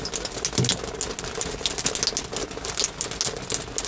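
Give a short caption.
Egg-coated potato fritters frying in hot oil in a wok: a faint, dense crackle of small pops and spits.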